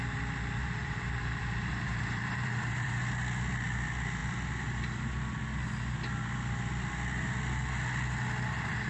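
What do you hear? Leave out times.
Diesel engines of a Komatsu crawler excavator and an Isuzu dump truck running steadily.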